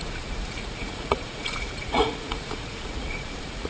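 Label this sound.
water splashing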